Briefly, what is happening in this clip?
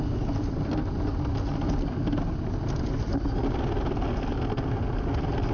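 Onboard sound of a 1/14-scale Tamiya RC semi truck driving on pavement: a steady whir from its electric motor and gearbox, with rumble from the chassis and wheels carried straight into the mounted camera.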